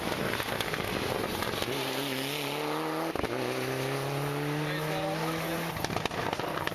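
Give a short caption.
Rally car driving past at full throttle, its engine note rising steadily as it accelerates, over a loud roar of road and engine noise.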